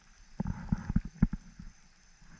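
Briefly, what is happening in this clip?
Hands handling a freshly caught bluegill and fishing gear while unhooking it in a kayak: scattered rustles and two sharp clicks.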